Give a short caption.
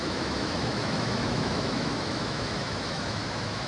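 Piracicaba River running high and muddy through whitewater rapids: a steady, continuous rush of water.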